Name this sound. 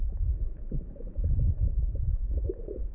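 underwater water noise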